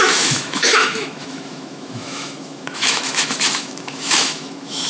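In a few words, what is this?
baby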